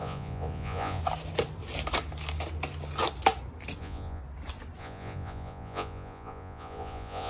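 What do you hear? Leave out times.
Adhesive tape being peeled and unwound from a cricket bat handle: an irregular crackling rip with a few sharp snaps.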